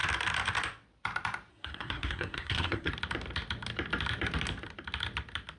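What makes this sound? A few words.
mechanical keyboard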